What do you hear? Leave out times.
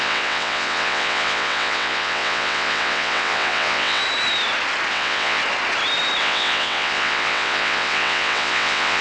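Studio audience applauding steadily.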